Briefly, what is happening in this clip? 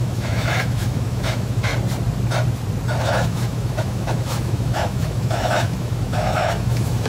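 Pen writing on graph paper on a clipboard: a run of faint, short scratching strokes, over a low steady hum.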